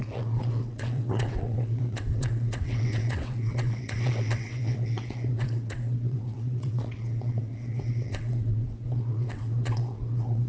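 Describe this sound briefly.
Irregular light clicks and taps of typing on a phone's touchscreen keyboard, over a steady low hum.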